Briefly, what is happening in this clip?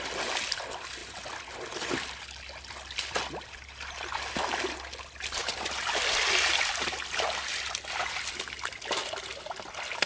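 Muddy pond water splashing and trickling, with irregular sloshing and splashes, as in hauling fish from a drained mud pond.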